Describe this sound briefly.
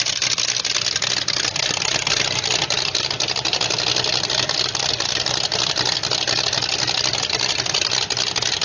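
A 1970 Chevrolet 400 small-block V8 with 041 heads, on a run stand, running steadily at idle through short open exhaust pipes.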